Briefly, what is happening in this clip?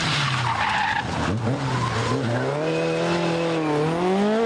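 Rally cars at full throttle one after another, among them a Ford Escort Mk2, a Renault Clio and a BMW E30 3 Series. Each engine's pitch climbs hard, drops back at every gear change and falls away as the car passes. Tyres skid at times.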